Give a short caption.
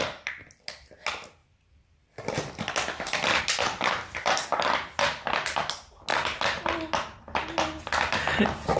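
A small dog chewing a plastic bottle: rapid crinkling and crackling of the plastic under its teeth, in bursts with short pauses.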